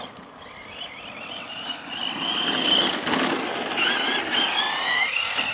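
Brushless electric motor of an Arrma Senton 3S BLX RC short course truck driving, a high whine that rises and falls in pitch with the throttle, over tyre noise.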